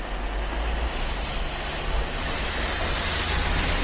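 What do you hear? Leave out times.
Heavy rain falling on and around a bus shelter.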